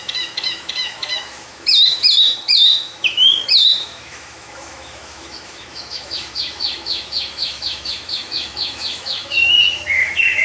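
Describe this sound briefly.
A caged wambi songbird singing long runs of rapid chirping and trilling phrases.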